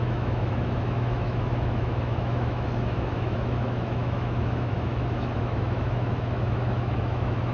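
Steady, loud hum and rumble of Hoover Dam's hydroelectric generators running in the power plant's generator hall, a strong low electrical hum over an even machine rumble that does not change.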